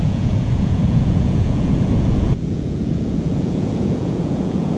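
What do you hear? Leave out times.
Surf breaking and washing up the sand in a steady rush, with wind on the microphone.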